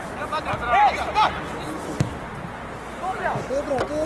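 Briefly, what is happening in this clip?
Footballers shouting and calling to one another across an outdoor pitch, in short overlapping cries. Now and then a sharp thud of a ball being kicked.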